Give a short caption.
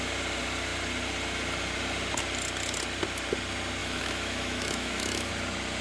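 Electric motor spinning a rebuilt Triumph Spitfire single-rail gearbox on a test bench, a steady mechanical hum and whir.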